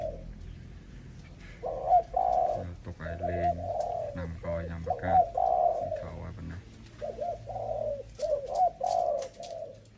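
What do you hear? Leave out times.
Spotted dove cooing in repeated phrases of short, low notes, with brief pauses between phrases.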